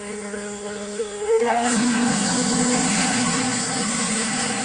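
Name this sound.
steam whistle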